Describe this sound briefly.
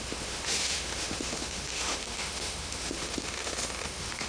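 Puppies shifting and scrabbling about in a crate with a plastic tray: scattered soft taps, clicks and rustles.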